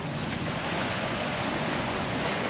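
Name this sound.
wind and waves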